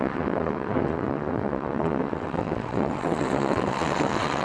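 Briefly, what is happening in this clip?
Steady wind buffeting on the microphone of a moving camera.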